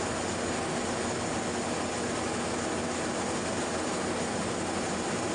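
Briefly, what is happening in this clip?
Milltronics VMD-30 CNC vertical machining center running under power.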